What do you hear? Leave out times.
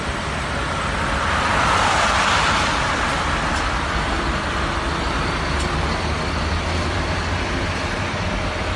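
A line of touring coaches driving past one after another.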